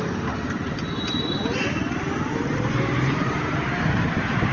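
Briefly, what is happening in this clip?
Steady road and traffic noise from a rickshaw driving on a wet road in rain, heard from the driver's seat.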